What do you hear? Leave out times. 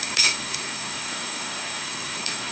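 Plastic parts of an HG Xi Gundam model kit clicking as they are pressed together by hand: a few sharp, spread-out clicks.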